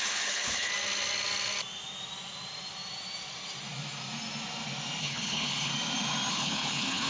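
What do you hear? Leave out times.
Homemade turbojet built from a Cummins VT-50 diesel turbocharger spinning up, with several turbine whines rising steadily in pitch over a rushing noise that builds and grows louder.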